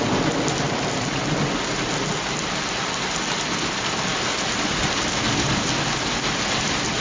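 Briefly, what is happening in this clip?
Heavy thunderstorm rain pouring steadily onto pavement and a bus shelter.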